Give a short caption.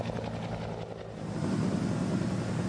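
Bell AH-1 Cobra attack helicopter running close by as it lifts off and hovers, its two-bladed main rotor beating in a quick, even pulse over the turbine whine.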